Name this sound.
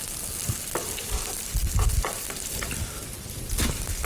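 frying pan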